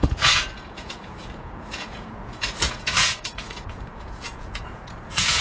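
Handling noise from a lightweight camping table and its mesh net: three short hissy rustles, one near the start, one around three seconds in and one near the end, with light clicks and knocks between them.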